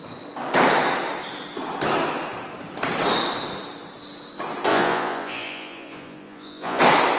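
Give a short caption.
Squash rally.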